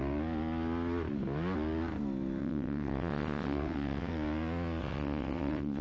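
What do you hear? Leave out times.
Pit bike's small single-cylinder four-stroke engine revving hard and repeatedly.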